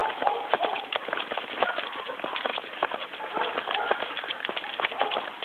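Footsteps on brick paving as a person walks a dog on a leash: quick, irregular clicks and scuffs, several a second.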